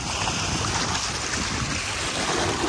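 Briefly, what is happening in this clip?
Wind buffeting the microphone in gusts, over small waves lapping on a pebble lakeshore.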